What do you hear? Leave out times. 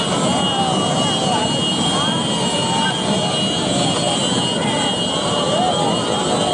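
A crowd of motorcycle riders shouting and cheering over the steady rumble of many motorcycle engines.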